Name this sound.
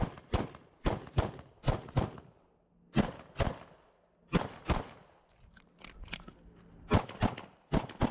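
pistol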